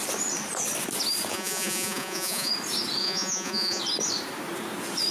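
Songbirds chirping and calling, with several sharp knocks and scuffs of feet and a body landing on foam exercise mats as one person is thrown to the ground.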